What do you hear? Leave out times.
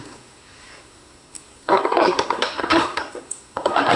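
Small 10 V cordless drill-driver driving screws into a plastic ventilation distribution box, the lid pulling down onto its silicone gaskets.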